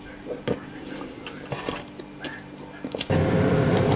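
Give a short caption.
Dry cornflour being chewed in the mouth: scattered small crunches and clicks.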